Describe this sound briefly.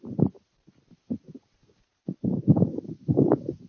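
A man's voice breaking up over a failing video-call connection.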